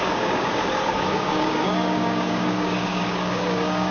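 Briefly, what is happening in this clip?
CLAAS Ares 656 RZ tractor's diesel engine running at idle.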